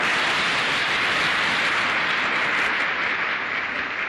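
A seated assembly applauding, dense and steady, the claps merged into one continuous sound with none standing out, heard on an old film soundtrack.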